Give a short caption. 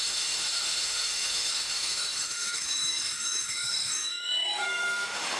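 Several wind-up mechanical alarm bells (Vintage Vanguard and Emdeko gongs) ringing together while submerged in water, a dense, continuous ring of many steady high tones.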